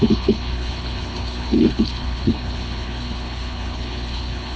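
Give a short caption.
Hard disk drive with corrupted firmware, starting up and running.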